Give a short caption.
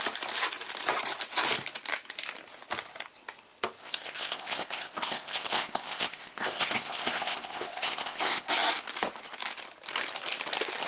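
Packaging crinkling and rustling steadily as items are pulled out of a toy box and unwrapped.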